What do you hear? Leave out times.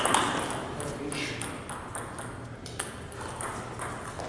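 Table tennis rally.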